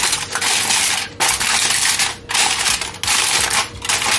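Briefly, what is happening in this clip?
Aluminium foil crinkling as it is pressed and tucked down over a baking pan, in short crackling bursts one after another.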